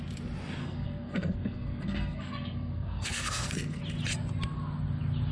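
A sharp knock about a second in, then a short scraping rustle and a lighter click, from hand work on a pickup-based SUV's front disc-brake assembly during a pad change, over a steady low hum.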